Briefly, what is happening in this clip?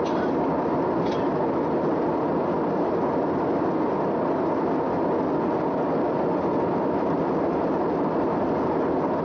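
Steady cabin noise of an airliner in flight: an even hum of the engines and rushing air through the fuselage.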